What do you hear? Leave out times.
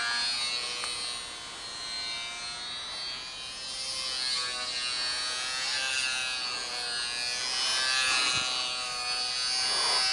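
HobbyZone Champ micro RC plane's small electric motor and propeller buzzing in flight, the pitch wavering up and down throughout.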